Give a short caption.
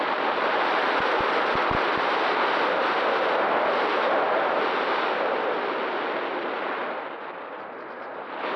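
Rushing wind and airflow buffeting the nose-mounted camera of an Easy Glider Pro RC glider as it glides with its motor off and folding propeller folded. The noise dips briefly.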